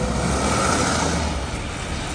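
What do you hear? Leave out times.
A vehicle passing.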